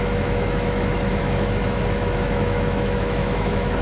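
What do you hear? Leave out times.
Helicopter in steady cruise, heard from inside the cabin: a loud, unchanging drone of rotor and engine with a steady high whine over it.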